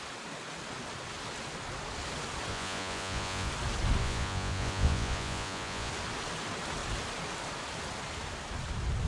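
Wind outdoors: gusts buffeting the microphone at the start and again in the last couple of seconds, with a steady rushing hiss between.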